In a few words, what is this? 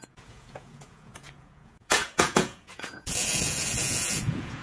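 angle grinder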